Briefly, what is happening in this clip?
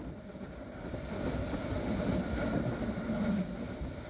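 Keikyu 1500-series chopper-controlled electric train heard from inside the car: wheel-on-rail rumble with steady whining tones from the drive and a few sharp clicks.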